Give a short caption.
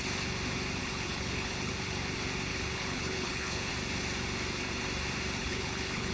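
Wakesurf boat's inboard engine running steadily at cruising speed, with the churning wake rushing behind the hull; a constant hum and an even wash of water noise.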